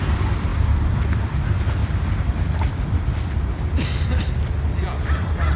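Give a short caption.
Outdoor ambience.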